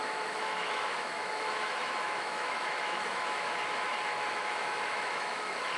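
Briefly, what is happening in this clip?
Vacuum cleaner running with a steady whine and rush of air as its hose nozzle is drawn through a husky's fur; the air noise shifts briefly several times as the nozzle moves over the coat.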